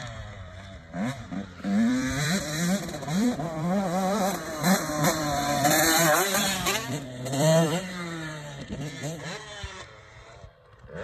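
Motocross dirt bike engine revving up and down over and over as it is ridden round the track, loudest as it passes close about six seconds in, then fading as the bike rides away.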